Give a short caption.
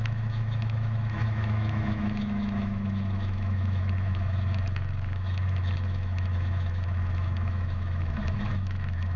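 Kawasaki Ninja 650R's parallel-twin engine running steadily while riding at cruising speed, heard from on the bike with wind noise over the microphone.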